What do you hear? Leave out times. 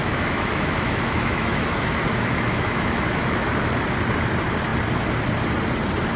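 Fire trucks' engines and pumps running steadily, an even, unchanging drone.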